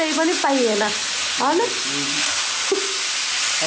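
Steady sizzle of food frying in a pan, with a man's voice talking over it now and then.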